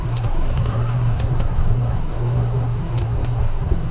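A few scattered keystrokes on a computer keyboard, single sharp clicks spaced irregularly, over a steady low hum.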